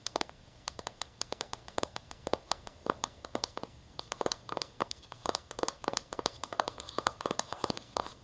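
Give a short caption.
Long fingernails tapping and scratching on the cardboard box of a BH Cosmetics makeup palette: quick runs of sharp clicks with short pauses between them.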